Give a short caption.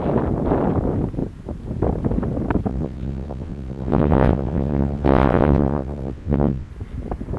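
Wind buffeting the action camera's microphone in uneven gusts.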